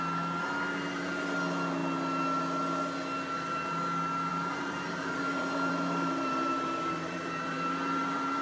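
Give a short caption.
Riccar Supralite Sand Trap lightweight upright vacuum running on carpet: a steady high motor whine over the brush roll.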